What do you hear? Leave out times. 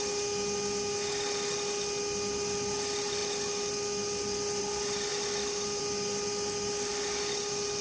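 JET wood lathe running at a constant speed, a steady machine whine.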